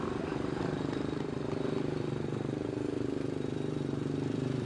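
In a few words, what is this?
vehicle engine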